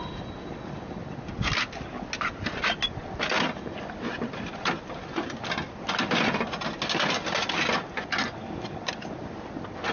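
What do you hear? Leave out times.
Metal camp gear being handled.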